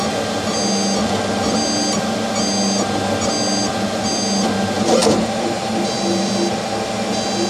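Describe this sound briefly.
FDM 3D printer printing.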